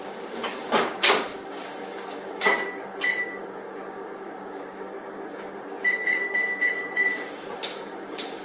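Oven control panel beeping as its keypad is pressed to set the bake: two single beeps about 2 and 3 seconds in, then a quick run of about five beeps around 7 seconds. A couple of knocks from the oven door shutting come just before, near the start.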